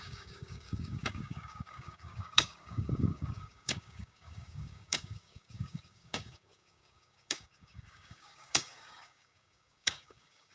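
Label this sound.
hoe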